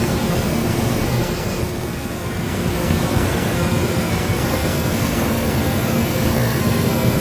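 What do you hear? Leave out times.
Electroplating tank's air agitation bubbling and churning the bath steadily, with a faint steady hum underneath.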